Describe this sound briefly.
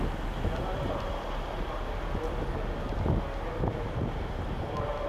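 Street ambience.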